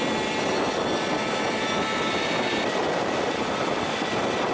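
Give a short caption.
Moped engines running on the road, with wind noise.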